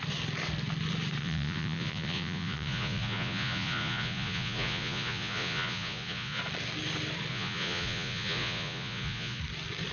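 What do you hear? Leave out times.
Whole fish grilling in a wire basket over a clay charcoal stove: a steady sizzle with scattered sharp pops and crackles.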